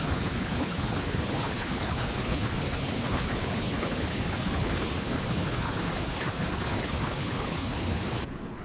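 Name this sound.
rain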